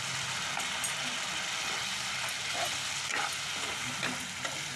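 Spiced tomato and onion masala sizzling in a kadai while it is stirred with a steel ladle. A few sharp clicks and scrapes of the ladle against the pan stand out, the loudest a little over three seconds in.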